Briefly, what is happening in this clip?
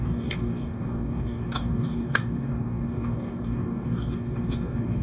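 A person chewing and sucking on candy with their mouth closed, with scattered wet mouth clicks and smacks over a faint steady low hum.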